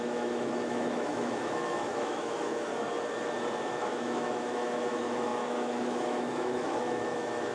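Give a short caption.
Rainbow water-filter vacuum running steadily with its carpet shampooer on the rinse setting, wetting and extracting the carpet. The motor gives a steady whine with several held tones.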